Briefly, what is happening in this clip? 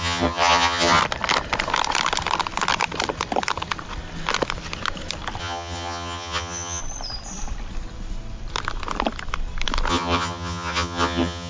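Soft plastic pouch of a Sawyer Squeeze water filter crinkling and crackling as it is squeezed by hand in two spells, forcing pond water through the filter to trickle into a plastic bottle. A single short bird chirp comes between the two spells.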